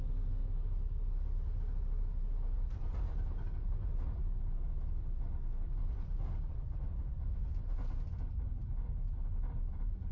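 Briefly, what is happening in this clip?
Interior of a 2010 IC FE300 school bus heard from the rear seats while driving: a steady low rumble from its MaxxForce DT inline-six turbodiesel and the road, with scattered knocks and rattles from the bus body over bumps.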